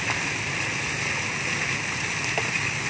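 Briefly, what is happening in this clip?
Fountain water jets spraying and splashing back down into the basin, a steady rushing hiss.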